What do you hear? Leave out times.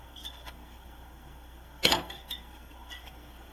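Small brass and steel parts of a Stromberg 97 carburetor clicking and clinking as they are handled and fitted into the carburetor body, with scattered light ticks.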